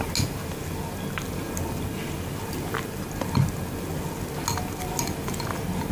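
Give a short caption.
Small wire whisk stirring thick cornflour-and-flour batter in a glass bowl: faint wet squishing with light clicks of the wires against the glass, and a couple of soft knocks.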